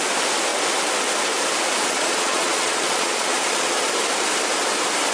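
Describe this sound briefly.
River water rushing and splashing over boulders and small cascades in a rocky gorge, a steady, loud rush of white water.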